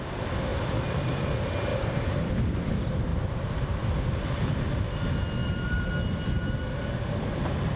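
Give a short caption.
Mercedes-Benz Actros 510 truck's diesel engine running steadily while the hydraulics raise the tipping trailer's body to dump sawdust.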